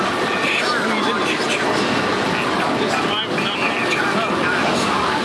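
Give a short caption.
Primeval Whirl spinning coaster car running, with the riders' voices going on over the ride noise throughout.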